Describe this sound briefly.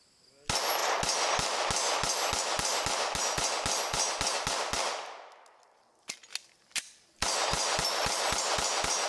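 Glock 19 9mm pistol firing with steel targets ringing.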